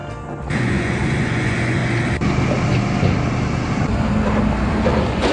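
Heavy vehicle engines running steadily, with a low drone. The sound comes in suddenly about half a second in, after a quieter start.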